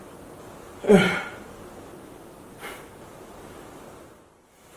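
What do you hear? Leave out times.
A man sighs and breathes out hard a few times while working.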